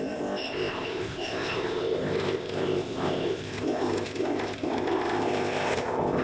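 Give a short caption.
Holden Commodore ute doing a burnout.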